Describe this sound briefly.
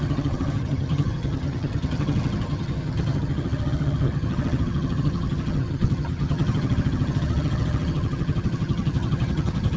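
Motorcycle engine running steadily while the bike is ridden, heard from the rider's seat, with a rapid, even pulse.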